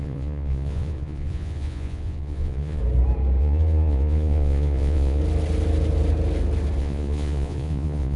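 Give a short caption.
A motor vehicle's engine running, a continuous low rumble whose pitch shifts up and down now and then.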